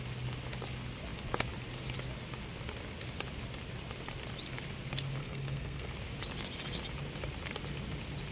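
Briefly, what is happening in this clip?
Light rain: scattered single drops tapping and dripping over a soft, faint patter, with small high ticks among them.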